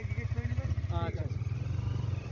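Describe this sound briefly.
Motorcycle engine idling steadily with a fast, even low pulse, as voices talk briefly over it.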